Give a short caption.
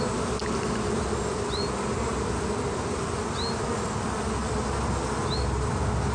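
Honeybees buzzing in and out of the hive entrance, a steady humming drone from many wings at once, the sound of a busy, healthy colony in full flight.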